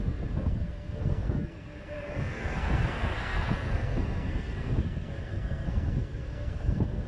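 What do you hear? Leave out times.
Wind buffeting the microphone with steady road rumble while riding a bicycle.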